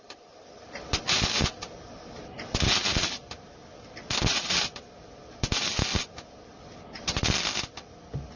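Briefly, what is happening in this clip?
Wire-feed welder laying short spot welds on thin sheet metal.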